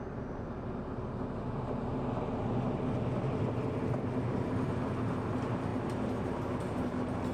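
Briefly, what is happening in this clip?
A DR V100-type centre-cab diesel locomotive running light approaches.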